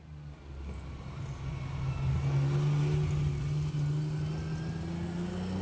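Ferrari Dino's V6 engine accelerating past, growing louder over the first couple of seconds and then holding, its note rising slowly as it pulls away.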